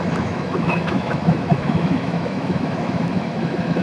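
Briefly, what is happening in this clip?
Empty open-top coal cars of a freight train rolling past, a steady rumble of steel wheels on rail with scattered short high clicks.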